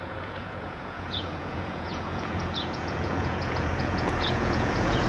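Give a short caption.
A van approaching along the road, its engine and tyre noise growing steadily louder as it nears.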